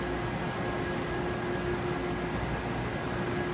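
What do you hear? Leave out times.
Steady running noise of industrial laundry machinery.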